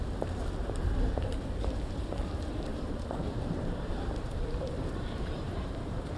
Wissen Sie wo Takko ist? Große Bergstraße. 31.10.2009 - Große Bergstraße/Möbelhaus Moorfleet
Große Bergstraße 4